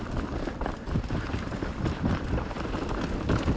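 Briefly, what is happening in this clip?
Mountain bike descending a dirt trail at speed: tyres rolling over loose dirt with frequent knocks and rattles from the bike over bumps, and wind buffeting the camera microphone.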